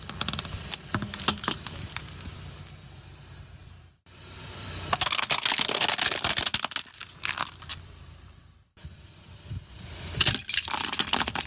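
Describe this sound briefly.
Car tyre rolling over and crushing objects in a run of short clips, among them a bag of crisps, plastic disposable lighters and a plastic bowl of water beads. The plastic crackles and cracks under the tyre over a low car engine hum, and each clip cuts off suddenly into the next.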